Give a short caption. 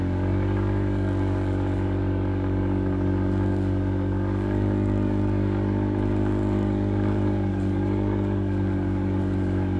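ATV engine running steadily while riding, its pitch rising and falling slightly with the throttle.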